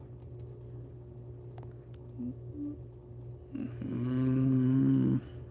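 A man's low, drawn-out groan lasting about a second and a half near the end. Before it come a few faint clicks of small LEGO plastic parts being handled, over a steady low hum.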